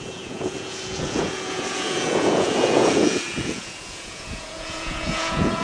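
Align T-Rex 760 electric RC helicopter in flight: a whine from the motor and drivetrain with slowly drifting pitch, over the rush of the rotor blades, which swells loudest in the middle. Wind rumbles on the microphone.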